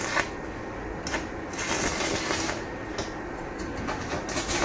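Stick-welding arc crackling on metal in irregular spells, breaking off and striking up again a few times as the electrode rod is run along the joint.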